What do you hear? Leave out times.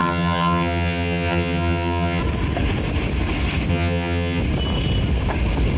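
Passenger train running, heard from a coach window: a steady low rumble of the wheels on the track.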